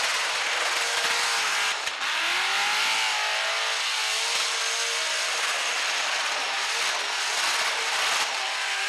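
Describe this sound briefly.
Supercharged, fuel-injected LS V8 in a Holden Commodore ute revving hard during a burnout, its pitch rising and falling again and again, over the steady noise of the spinning rear tyres.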